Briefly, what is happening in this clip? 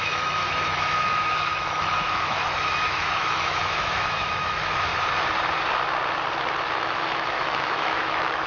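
Light military helicopters flying low, their engines and rotors running steadily.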